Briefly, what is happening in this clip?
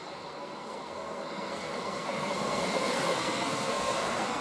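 Two coupled DB class 185 (Bombardier Traxx) electric locomotives running past on the main line: the noise of wheels on rail.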